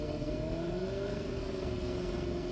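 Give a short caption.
Honda Hornet's inline-four engine, through a carbon Leo Vince exhaust, revved up from idle to about 6,000 rpm.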